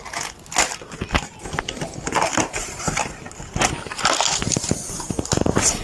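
Crinkling plastic wrap and rustling cardboard as a trading-card booster display box is unwrapped and opened, with scattered sharp taps and clicks of handling.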